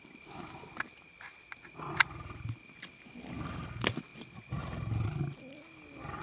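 Two male lions feeding on an impala carcass: low growling rumbles between bites, with chewing and tearing of meat. Two sharp cracks, one about two seconds in and a louder one just before the middle, are typical of bone breaking between the teeth.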